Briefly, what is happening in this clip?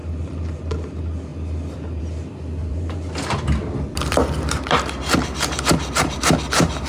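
Steel kitchen knife chopping on a wood-fibre cutting board.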